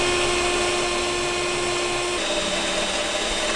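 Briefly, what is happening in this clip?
Cordless drill running steadily as it drills into a car's sheet-steel frame rail.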